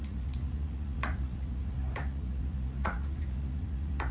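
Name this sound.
cat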